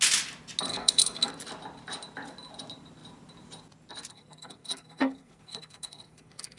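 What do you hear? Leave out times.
Small metallic clinks and taps of a metal spindle cover plate and its screws being handled and fitted by hand.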